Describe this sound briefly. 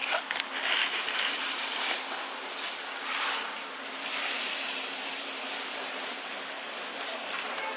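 Metal spoon spreading chutney onto toasted bun halves on a flat griddle: soft scrapes and small clicks, over a steady low hum.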